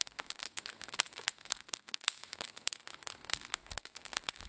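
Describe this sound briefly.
Wood campfire crackling and popping continuously.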